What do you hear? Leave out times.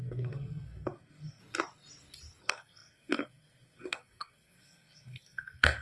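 Close-up mouth sounds of biting and chewing a hard, chalky stick.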